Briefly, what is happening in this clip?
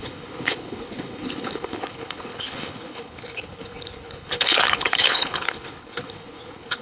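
Metal tongs clinking and scraping against a wire grill rack and snail shells, in short scattered bursts of clatter, over a faint steady hum.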